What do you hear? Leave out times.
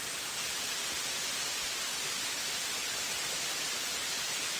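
Waterfall pouring down a rock face into a pool, a steady, loud rush of falling water that does not change.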